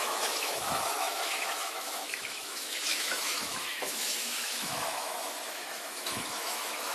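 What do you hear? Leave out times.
Handheld shower head running, its spray hitting a wet cat's fur and the bathtub floor in a steady hiss of water.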